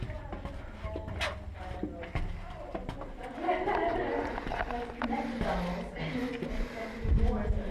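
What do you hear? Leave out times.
Indistinct voices of people in narrow stone tunnels, with footsteps and scattered clicks and knocks.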